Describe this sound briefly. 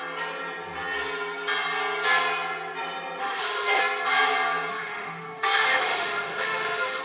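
Burgos Cathedral's church bells ringing a peal.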